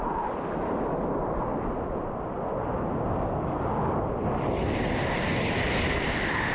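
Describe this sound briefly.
Ocean water rushing and splashing around a surfboard, with a low rumble of wind and water on the camera microphone.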